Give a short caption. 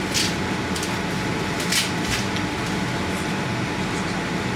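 Steady hum and hiss of a convenience store's background machinery, with a few brief clicks and taps of wooden chopsticks against a paper noodle cup during eating.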